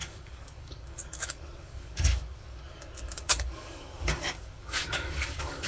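Small screws being fitted by hand into a two-stroke strimmer carburettor: faint, scattered clicks and light scrapes of small metal parts being handled.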